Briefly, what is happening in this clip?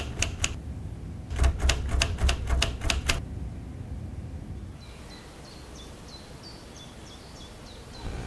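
Typewriter keys clacking in two quick runs of keystrokes.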